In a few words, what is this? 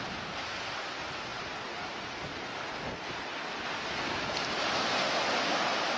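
surf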